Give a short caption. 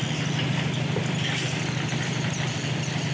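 Small engine of a portable concrete mixer running steadily at an even speed.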